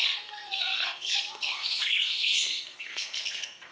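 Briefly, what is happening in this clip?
Budgerigar calling: harsh, raspy calls repeated rapidly and almost without pause, mixed with a few softer rising-and-falling whistled notes.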